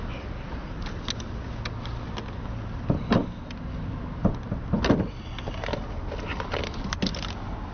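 Scattered clicks and several dull thumps from someone handling parts of a van, over a steady low hum.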